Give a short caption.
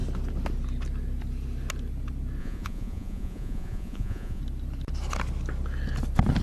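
Pickup truck running, a steady low hum heard inside the cab at floor level, with a few light clicks and handling rustles.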